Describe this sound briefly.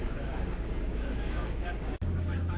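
Passenger train running, heard from inside a carriage with open windows.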